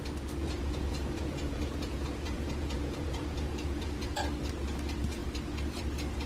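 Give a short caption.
A wooden spoon smearing a soft butter mixture over an ear of corn: faint, rapid light ticking over a steady low hum.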